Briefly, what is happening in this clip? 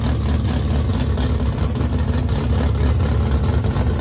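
Racing cars' engines at a drag strip.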